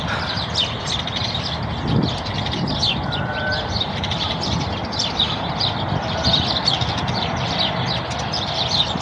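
A flock of small birds chirping together in a dense, continuous chorus of short calls as they settle in to roost.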